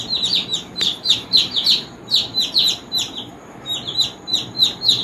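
Baby chicks peeping: a run of short, high chirps, each falling in pitch, a few every second, thinning out about halfway through before picking up again.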